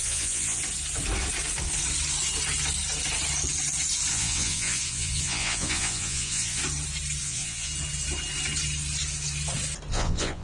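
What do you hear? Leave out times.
Water running from a galley tap into a sink, a steady wash with a few light knocks, over the steady low hum of the boat's engine.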